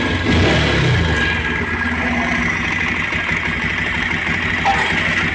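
Bajaj Pulsar 150's single-cylinder engine running just after starting. The revs rise briefly about half a second in, then it settles into a steady idle. This is the sound after the timing chain tensioner adjustment, which the mechanic calls excellent now, with the chain rattle gone.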